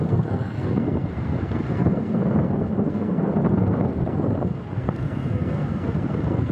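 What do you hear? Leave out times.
Wind rushing over the microphone on a moving motorcycle, with the bike's engine and road noise running underneath as a steady rumble.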